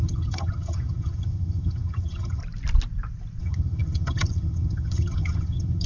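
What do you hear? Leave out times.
Water lapping and small splashes at the side of a wooden outrigger boat as a handline is hauled in hand over hand, with scattered short ticks over a steady low rumble.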